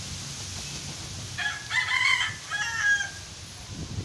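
A rooster crowing once, starting about one and a half seconds in and lasting just under two seconds, with a short break partway through.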